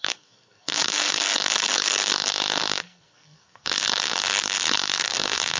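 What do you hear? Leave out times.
High-voltage arc from a microwave oven transformer and capacitor, buzzing and crackling harshly in bursts.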